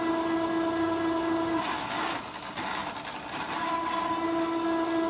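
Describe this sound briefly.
Milling cutter chattering as it plunges into a solid steel cylinder head, giving one steady ringing tone at a single pitch.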